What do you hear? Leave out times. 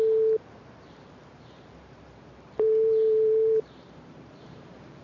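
Telephone ringback tone heard through the phone.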